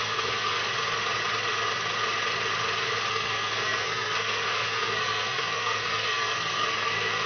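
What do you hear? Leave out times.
A loud, perfectly steady mechanical whirring hum that does not change.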